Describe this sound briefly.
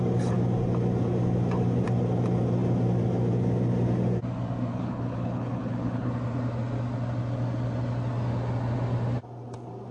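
A steady hum from a running kitchen appliance, with a low, even drone and a few faint clicks.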